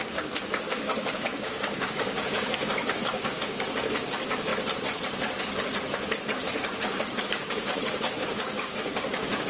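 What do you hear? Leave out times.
1963 Frigidaire Custom Imperial washer agitating while it keeps filling for an overflow rinse: the motor and Multi-Matic belt-drive transmission run steadily and the water churns.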